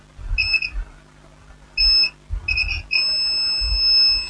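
Multimeter continuity beeper sounding faintly as the probes touch a removed rectifier diode: a few short, broken beeps, then one long steady beep from about three seconds in, which marks the diode as shorted.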